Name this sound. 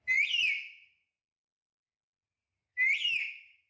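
lory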